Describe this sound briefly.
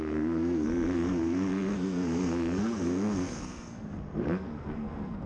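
Honda CRF250R motocross bike's single-cylinder four-stroke engine at racing revs. The pitch climbs and falls over and over as the throttle is worked through corners and gear changes, with the throttle chopped briefly several times.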